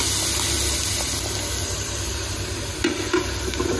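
Diced onion and celery mix sizzling steadily in the hot pot of a Ninja Foodi on sear/sauté mode. Two loud, sharp knocks come about three seconds in, followed by a few fainter ones.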